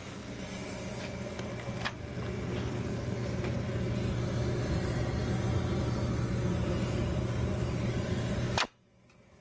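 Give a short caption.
Beckett AF oil burner firing and running on a freshly bled line and new nozzle.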